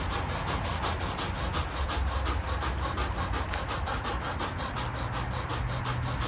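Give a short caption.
Belgian Malinois dogs panting in quick, even breaths while hanging on and tugging a rope toy.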